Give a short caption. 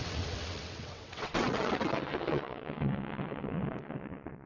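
Heavy rain hissing.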